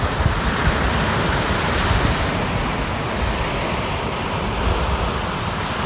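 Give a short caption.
Ocean surf breaking over lava rocks and washing up a sand beach, a steady hiss of water. Wind buffets the microphone in uneven low gusts.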